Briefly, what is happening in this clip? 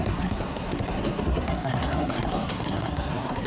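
Gauge 1 Aster BR 9F live-steam model train running, heard from a wagon close behind the tender: a steady rattle of small wheels on the track, with many small clicks.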